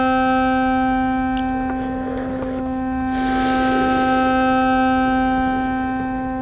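A faint, steady hum at one unchanging pitch with a stack of overtones. A soft hiss swells in and out about three seconds in.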